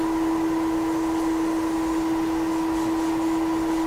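Hot air rework station blowing steadily on a reball stencil, heating the solder paste on the chip: an even hiss under a steady hum.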